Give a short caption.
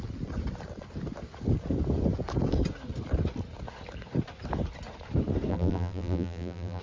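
Wind buffeting the microphone while a horse-drawn cart is driven across open ground.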